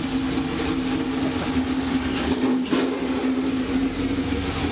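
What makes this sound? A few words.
car engine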